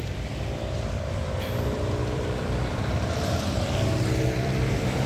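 Road traffic on the bridge: a motor vehicle's engine running with a steady hum over a low rumble, growing a little louder toward the end as it draws nearer.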